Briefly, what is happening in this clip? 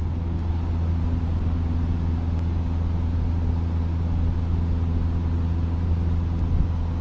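Cessna 152's four-cylinder Lycoming O-235 engine and propeller droning steadily at a constant power setting, heard inside the cockpit in flight.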